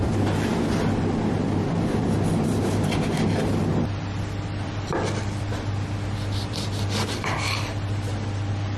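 Small kitchen knife slicing through cherry tomatoes on a wooden cutting board, with soft slicing strokes and two sharp taps of the blade hitting the board, the second louder. Before that, for about four seconds, there is a low rustling noise that stops abruptly.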